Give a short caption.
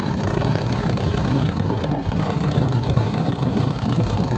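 A vehicle's engine running steadily while driving along a road, mixed with road and wind noise.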